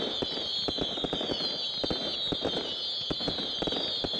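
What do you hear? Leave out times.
Fireworks barrage firing whistling shots: a continuous stream of overlapping whistles, each falling in pitch, one after another, over a dense rattle of pops and crackles.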